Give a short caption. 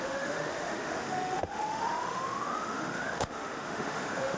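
Steady rush of fast-flowing floodwater.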